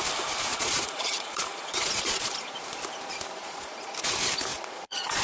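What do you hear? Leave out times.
Thin plastic produce bags crinkling and rustling as they are handled.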